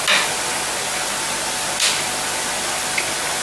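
Two short, sharp clicks about a second and a half apart, mouth sounds of someone eating a piece of bread, over near silence.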